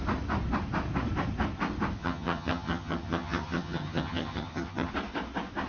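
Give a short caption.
Steam locomotive working hard as it pulls a train of coaches away, its exhaust making a quick, even chuffing that carries on as the train draws into the distance.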